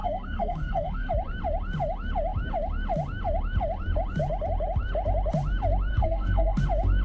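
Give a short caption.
Ambulance siren in a fast yelp.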